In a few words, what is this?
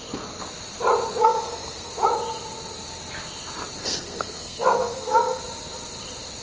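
dog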